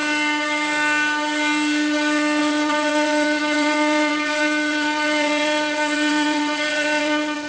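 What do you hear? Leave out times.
Spindle of an automatic-tool-change CNC router whining steadily at one high-speed pitch.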